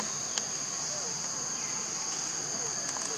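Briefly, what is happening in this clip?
Steady forest insect chorus, a continuous high-pitched buzzing.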